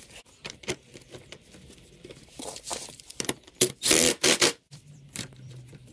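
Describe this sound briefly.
Irregular plastic scraping, clicking and knocking as the lower edge of a Ford Fusion's front bumper cover and the plastic underbody shield are pushed into place and fastened.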